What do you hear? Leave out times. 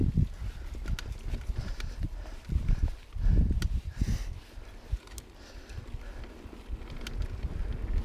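Mountain bike ridden over rough singletrack: tyres crunching on dirt, with clatter and knocks from the bike as it runs over roots and rocks, and a low rumble of wind on the microphone.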